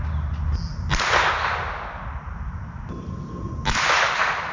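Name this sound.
rifle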